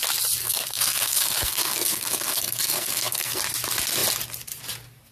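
Foil wrapper of a Pokémon trading card booster pack crinkling as it is handled and opened by hand; the crinkling stops about four and a half seconds in.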